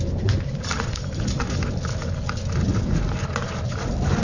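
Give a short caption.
A loud, low rumbling drone with a faint steady hum above it, under scattered small clicks and ticks from a rope being handled.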